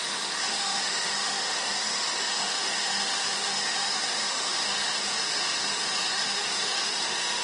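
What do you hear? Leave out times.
Stand mixer running steadily with a wire whisk beating egg whites into meringue: an even motor whine over the whisk's whirring in the bowl.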